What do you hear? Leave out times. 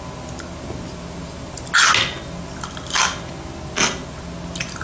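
A person chewing sushi close to the microphone.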